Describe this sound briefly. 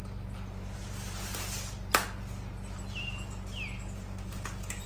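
Scattered short bird chirps, some falling in pitch, over a steady low hum.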